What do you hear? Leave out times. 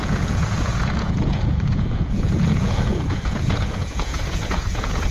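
Wind buffeting the camera microphone in a deep, steady rumble, over the dense clatter of a Yeti SB140LR mountain bike's tyres and frame rattling down a rough dirt trail.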